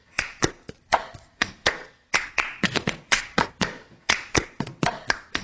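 A rapid run of sharp claps or taps in an uneven rhythm, about three to four a second, each with a brief ring, cutting off suddenly near the end.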